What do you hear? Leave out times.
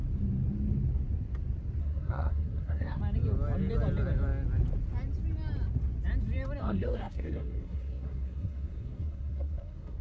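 Steady low rumble of a car's engine and tyres on a rough mountain road, heard from inside the cabin.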